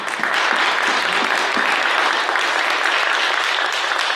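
Audience applauding: loud, steady, dense clapping from many hands.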